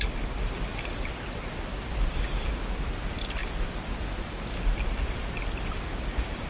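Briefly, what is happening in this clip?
A small river flowing over stones: a steady rush of running water, with a low rumble on the microphone underneath.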